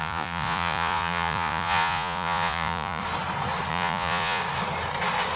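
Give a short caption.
Shantui SD22K crawler bulldozer working, its diesel engine running steadily under load with the clanking clatter of its steel tracks as it pushes snow and ice.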